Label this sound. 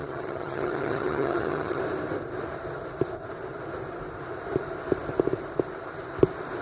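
skis on snow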